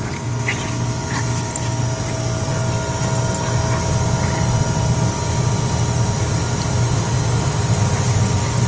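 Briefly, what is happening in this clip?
A steady low mechanical hum with a few faint steady tones above it, unchanging throughout.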